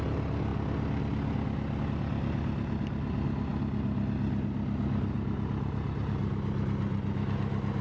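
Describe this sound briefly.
Polaris Sportsman MV7 ATV engine idling steadily.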